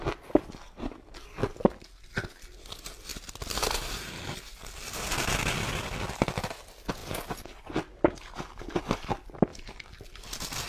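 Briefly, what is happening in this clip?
Biting off and chewing mouthfuls of soft, packed freezer frost: repeated squeaky crunching as the frost is bitten and compressed between the teeth.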